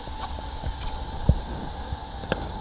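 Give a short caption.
A steady machine-like hiss with a faint steady whine under it, and a few light clicks and knocks scattered through it.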